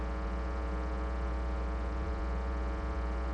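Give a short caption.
Steady electrical hum with a buzz of many overtones, unchanging throughout, typical of mains hum picked up by the recording.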